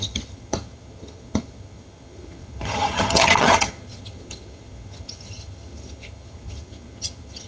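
Small plastic toy figures clicking and tapping as they are handled and set down, with a louder stretch of rapid plastic clattering and rattling about three seconds in, then a few faint ticks as the jointed parts are folded.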